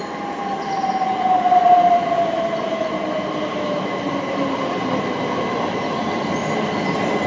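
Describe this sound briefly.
Southeastern Class 375 Electrostar electric train pulling into the platform: an electric motor whine falls steadily in pitch as it slows.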